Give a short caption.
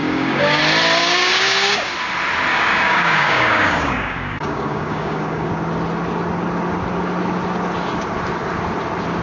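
Nissan Skyline R33 GT-R's twin-turbo straight-six revving hard through the gears, its pitch climbing and dropping back at each shift.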